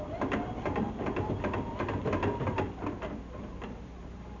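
The pulsatile pump of a hydraulic cardiovascular model running, its mechanism clacking rapidly, about five times a second, over a low steady hum. The clacking fades after about three seconds.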